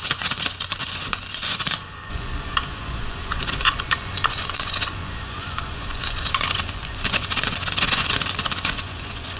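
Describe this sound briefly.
Rapid, irregular scraping and scratching of a trowel and putty knife spreading and scraping thinset mortar on Kerdi-board around a shower niche, sped up with the time-lapse.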